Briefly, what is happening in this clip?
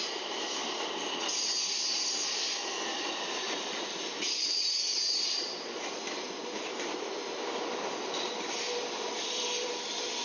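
Container freight train passing close by: a steady rolling noise of steel wheels on the rails.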